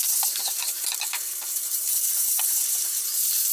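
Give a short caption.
Marinated pork strips sizzling in hot oil in a ceramic-coated frying pan, a steady hiss, while a silicone spatula stirs and turns them with scattered light scrapes and taps against the pan.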